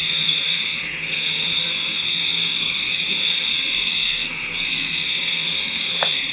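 A steady high-pitched whine that breaks off briefly about every three seconds, with a fainter, higher pulsing above it and a low steady hum beneath.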